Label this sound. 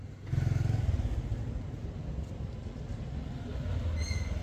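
engine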